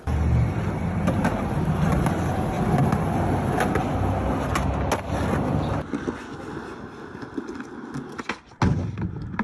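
Skateboard wheels rolling on concrete: a steady low rumble with several sharp clacks of the board. The rolling stops about five and a half seconds in, and one loud board smack follows about eight and a half seconds in.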